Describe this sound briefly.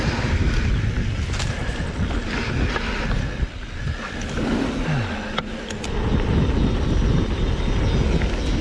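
Mountain bike descending a dirt trail: wind buffeting the camera microphone.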